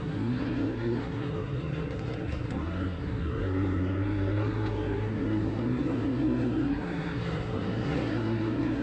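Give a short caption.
Honda CRF110 pit bike's small single-cylinder four-stroke engine being ridden hard, its pitch repeatedly rising and falling as the throttle is opened and rolled off.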